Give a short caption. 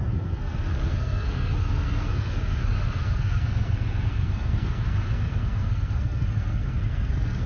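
Motorcycle engines running as riders move slowly along a road, under a steady low rumble that dominates.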